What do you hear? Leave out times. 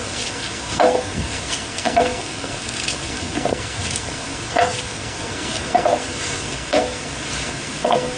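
A small knife peeling and cutting a potato over a metal bowl.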